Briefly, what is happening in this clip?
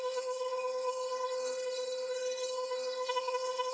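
Federal Signal 508 rotating outdoor warning siren sounding a steady, single-pitched tone during its monthly test. Its loudness swells and fades slightly as the horn turns.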